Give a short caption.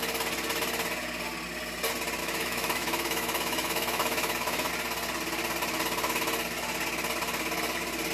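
Wen scroll saw running steadily and cutting a wooden spoon blank, the blade's fast up-and-down chatter with a steady motor hum; the sound dips briefly a few times as the cut changes.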